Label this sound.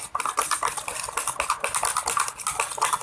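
slime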